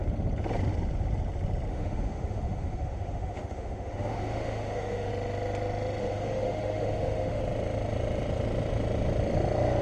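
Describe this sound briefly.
Motorcycle engine running at low road speed through town.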